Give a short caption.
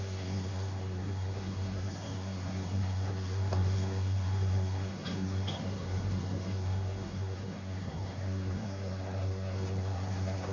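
Fried rice being stir-fried in a wok: sizzling and scattered metal clinks of the spatula against the wok over a steady low hum.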